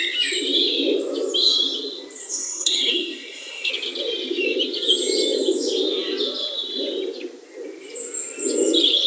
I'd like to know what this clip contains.
Soundscapes > Nature
An edited recording at RSPB Campfield Marsh using RX11.